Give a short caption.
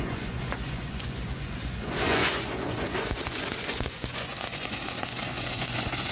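A ring of small ground fountain fireworks linked by one fuse, hissing as they burn.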